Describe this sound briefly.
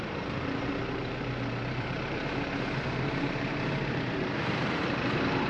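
Isuzu NPS 4x4 truck's four-cylinder turbodiesel running at low revs as the truck crawls along a dirt track towing a caravan, with tyre noise on the dirt. The sound grows gradually louder as the truck comes closer.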